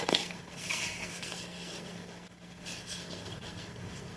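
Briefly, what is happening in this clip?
Cardstock tag rubbing and sliding against paper as it is tucked back into a paper pocket.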